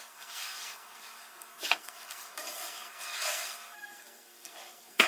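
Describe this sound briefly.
Kitchen knife cutting through stacked sheets of rolled dough on a round wooden board: irregular sharp knocks of the blade on the wood, with softer rubbing sounds between.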